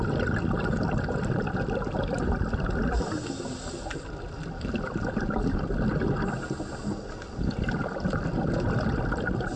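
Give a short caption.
Underwater recording of scuba diving: a steady low rumbling water noise with gurgling exhaust bubbles from a diver's regulator.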